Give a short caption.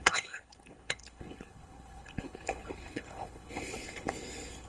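Metal fork clinking and scraping against a ceramic plate.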